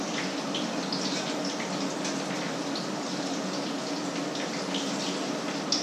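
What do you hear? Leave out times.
Food frying in hot oil in a pan, a steady sizzle with many small crackling pops and a few sharper clicks.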